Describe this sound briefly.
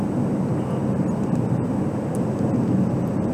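Steady low rumbling noise, even and unbroken, with no distinct events.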